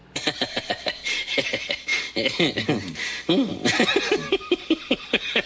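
A person laughing hard in quick, repeated bursts.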